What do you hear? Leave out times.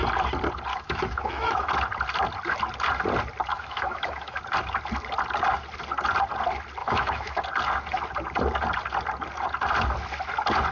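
Water rushing and splashing against the hull of a small sailing dinghy under way, a steady wash broken by many small irregular slaps.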